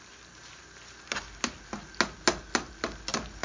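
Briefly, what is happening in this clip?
Ground beef frying with a faint sizzle in a nonstick skillet while a metal fork chops and taps against the pan to break the meat into fine pieces.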